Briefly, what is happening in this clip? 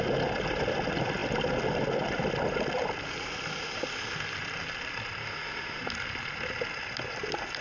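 Scuba diver breathing through a regulator underwater.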